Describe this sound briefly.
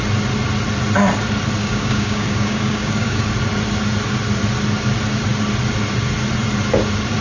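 Steady low machine hum from a kitchen appliance.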